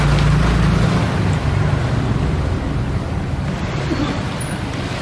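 Wind buffeting the microphone over the wash of small waves on the shore. The wind rumble is strongest in the first second.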